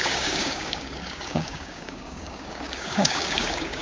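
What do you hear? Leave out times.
Small waves lapping and washing against barnacle-covered shore rocks, over a steady low rumble, with three short thumps.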